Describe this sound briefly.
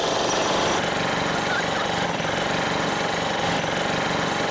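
Electric demolition hammer (jackhammer) breaking up concrete paving.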